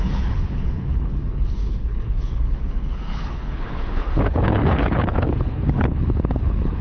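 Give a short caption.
Steady low rumble of road and engine noise inside a moving car.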